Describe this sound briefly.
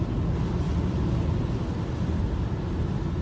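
Steady low rumble of a car driving on a snowy road, heard from inside the cabin: engine and tyre noise.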